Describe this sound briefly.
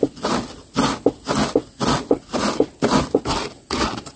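Spice seeds being pounded with a pestle in a bamboo-tube mortar.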